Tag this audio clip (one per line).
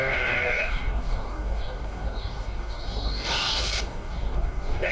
field
sheep